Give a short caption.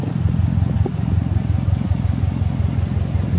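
Subaru Impreza WRX (GDA) EJ20 turbocharged flat-four idling steadily through an aftermarket muffler, with an even low exhaust pulse.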